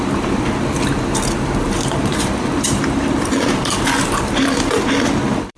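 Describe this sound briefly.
Crunchy salted-egg cornflakes being bitten and chewed.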